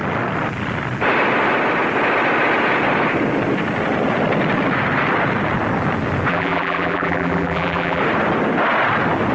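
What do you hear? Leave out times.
Battle noise on an archival war soundtrack.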